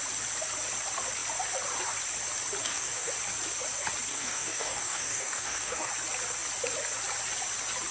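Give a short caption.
Rainforest insects making a steady high-pitched drone.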